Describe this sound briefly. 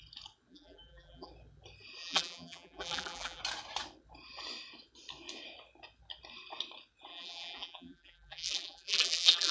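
Close-up chewing of a brisket taco in a soft flour tortilla with fried onions: wet mouth clicks and small crunches at irregular intervals.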